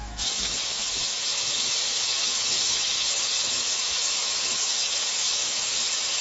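A raw ground-beef patty sizzling in a hot frying pan: a steady frying hiss that starts about half a second in.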